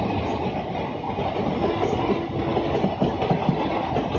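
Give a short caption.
Two Indian Railways passenger trains running side by side, heard from an open coach door.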